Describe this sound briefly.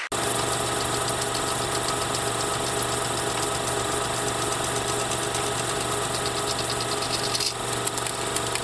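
Audience applauding briefly.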